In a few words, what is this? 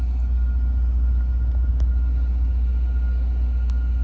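wind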